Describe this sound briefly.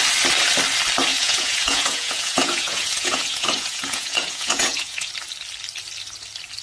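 Hot oil sizzling loudly in a steel kadai as freshly added curry leaves fry with garlic, dried red chillies and dals, with a perforated steel spatula scraping and knocking against the pan while stirring.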